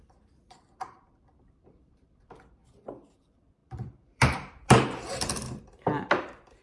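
Light clicks of small parts being handled, then a run of about seven sharp, loud knocks from about four seconds in as a claw hammer and a white plastic part are picked up and knocked against a wooden tabletop.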